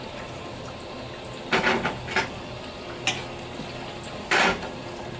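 Cookware clattering: a utensil knocks against stainless pans and a bowl about five times, three quick knocks about one and a half seconds in and the loudest near the two-thirds mark, over a faint steady sizzle of potatoes frying in oil.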